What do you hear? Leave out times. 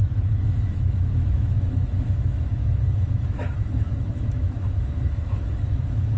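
Steady low rumble of a passenger train rolling slowly through a station, heard from inside the carriage.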